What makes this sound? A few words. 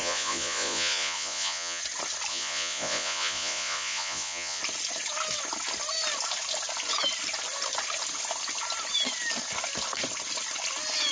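animal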